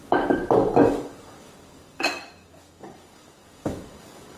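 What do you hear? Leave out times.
Metal lathe chuck backplate being handled and set down on a shaper's slotted metal table.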